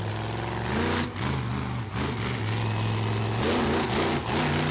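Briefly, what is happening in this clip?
Monster truck engine revving hard, its pitch climbing and falling again and again.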